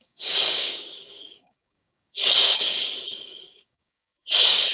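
A man producing the German 'ich' sound, a voiceless palatal fricative: a breathy hiss made with the sides of the tongue held against the teeth and the tongue tip down. He makes it three times, each hiss about a second long, starting strong and fading. The third begins near the end.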